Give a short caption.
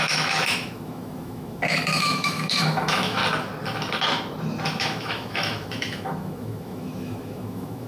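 Ice cubes clinking and knocking as they are picked out of a glass bowl and dropped into a tall glass of iced coffee. The clinks come in several uneven clusters.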